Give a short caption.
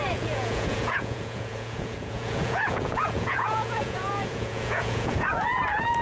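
Small dog barking and yipping repeatedly, over the steady hum of a motorboat's engine and the rush of its wake.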